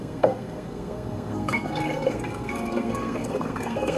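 Herbal infusion poured in a thin stream from a stoneware pot's spout through a small copper funnel into a bottle: a trickling, dripping fill that starts about two seconds in. A single light knock about half a second in.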